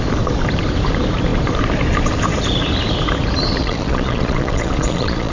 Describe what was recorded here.
outside Nottington Church mid day early spring